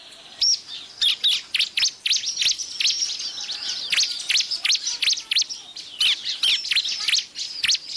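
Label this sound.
prinia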